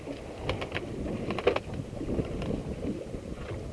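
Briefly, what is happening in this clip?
Choppy water slapping and lapping against a small boat's hull, with wind buffeting the microphone and a few scattered sharp knocks.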